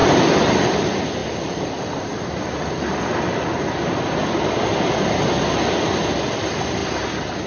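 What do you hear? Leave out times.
Small ocean waves breaking and washing up a pebbly beach.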